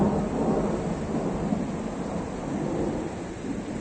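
A roll of thunder, loudest at the start and rumbling on as it slowly fades, over the steady hiss of rain.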